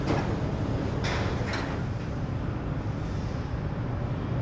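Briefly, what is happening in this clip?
Metal factory ambience.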